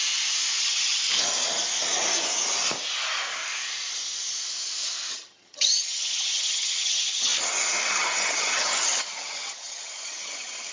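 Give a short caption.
Hynade 80-amp plasma cutter's machine torch on a CNC table firing and cutting steel diamond plate.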